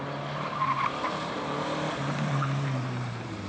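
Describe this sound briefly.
A car engine rising and falling in pitch as it is driven hard around an autocross cone course, with short bursts of tire squeal in the turns.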